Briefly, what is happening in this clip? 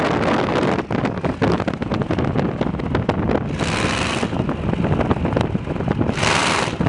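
Wind buffeting the microphone of a camera in a moving car, over the engine and road noise of cars driving alongside.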